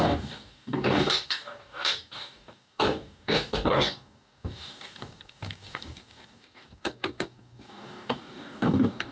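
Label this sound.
cordless drill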